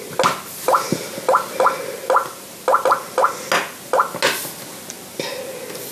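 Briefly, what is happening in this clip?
Taps on a phone's keypad while dialling a number.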